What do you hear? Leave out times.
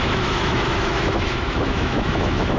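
Honda Super Cub C125's single-cylinder four-stroke engine and exhaust running steadily at a low cruising speed, mixed with steady wind noise on the microphone.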